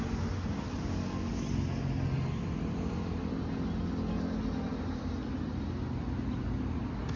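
Steady drone of road traffic, a low engine rumble with no single vehicle standing out.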